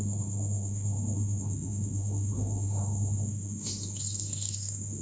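Water poured from a plastic jug into a glass bowl of glutinous rice flour, in short splashy bursts about three and a half seconds in and again near the end, over a steady low hum and a faint high-pitched whine.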